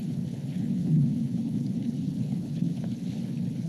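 Steady low room noise of a large meeting hall: a dull rumbling hiss with faint rustling, and no voices.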